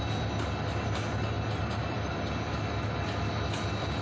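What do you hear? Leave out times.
Diesel-hauled passenger train rolling slowly past: a steady low engine hum under the rumble of the coaches, with wheels clicking over rail joints and thin, steady high tones from the wheels. It gets gradually a little quieter as the locomotive moves away.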